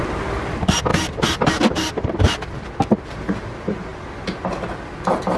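Galvanized sheet-metal duct fitting handled against a wooden box: a quick run of sharp clicks and scrapes about half a second in, then scattered light knocks and taps.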